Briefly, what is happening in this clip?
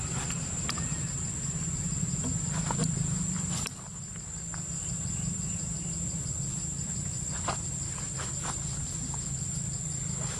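Steady high-pitched drone of insects in the forest, with a low background rumble and a few scattered sharp clicks.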